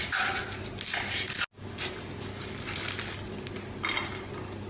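Kitchen knife cutting through spring onions onto a wooden cutting board: three or four crisp cuts in the first second and a half, then the sound drops out for an instant. After that, quieter handling of the cut pieces with one light knock about four seconds in.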